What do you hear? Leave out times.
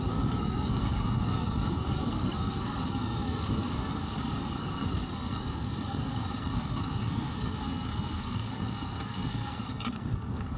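Steady rumble of a bicycle rolling on wet pavement: tyre and wind noise picked up by the handlebar-mounted GoPro Hero 2.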